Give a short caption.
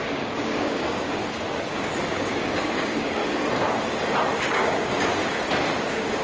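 A Union Pacific freight train of loaded autorack cars rolling past, its steel wheels running on the rails.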